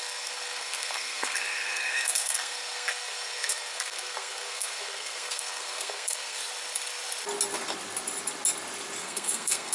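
Light metallic clinks and ticks of steel bicycle spokes knocking against each other, the hub flange and the rim while a wheel is laced by hand. The clicks are faint and irregular, a little busier near the end.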